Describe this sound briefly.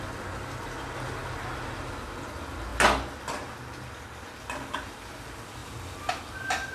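Thick Schezwan chutney bubbling and sizzling in a stainless steel kadhai, with a metal spatula scraping and knocking against the pan a few times.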